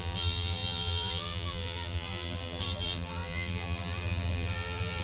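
Busy road traffic: a steady low rumble with vehicle horns honking, one held for about a second near the start and another shorter blast a little later.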